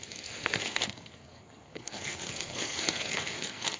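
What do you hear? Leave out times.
Rustling and crackling of leaves, irregular swells of crisp rustle with small clicks, the sound of guava foliage and dry fallen leaves being brushed and stepped through.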